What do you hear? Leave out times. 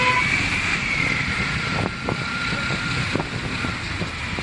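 City traffic heard from a moving motorcycle: steady engine and road noise, with vehicle horns tooting now and then.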